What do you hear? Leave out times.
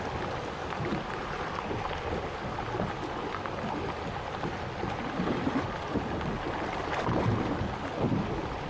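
Wind and choppy sea water splashing, with a scatter of small splashes from bluefish feeding at the surface, like rain on the water.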